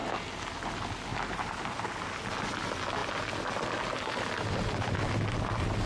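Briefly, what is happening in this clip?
Gravel crunching and crackling under the slowly rolling tyres of the Vision Mercedes-Maybach 6 electric concept car and under walking feet.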